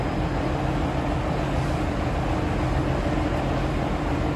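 Steady low machinery drone with a constant hum: the background running noise of a ship's machinery and ventilation.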